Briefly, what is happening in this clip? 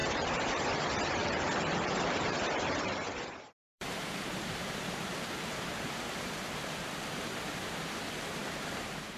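Floodwater rushing through a subway station as a steady, even rush of water noise.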